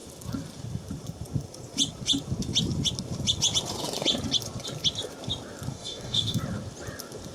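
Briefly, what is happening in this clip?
Small songbirds chirping.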